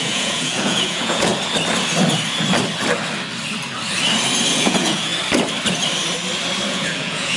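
Radio-controlled monster trucks driving on a concrete floor: a high motor-and-gear whine that rises and falls with speed, with a few knocks of the trucks' tyres and chassis bumping.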